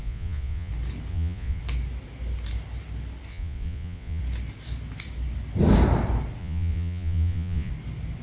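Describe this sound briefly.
Origami paper being folded and creased by hand.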